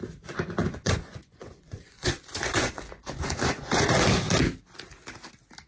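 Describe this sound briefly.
Cardboard parcel being opened by hand: irregular rustling, crinkling and tearing of the box's tape and packing.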